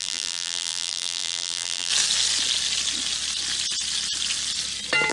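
Ground-meat patties sizzling in hot oil in a frying pan, a steady hiss that eases a little as it goes. Near the end a metal lid clinks against the pan and rings briefly.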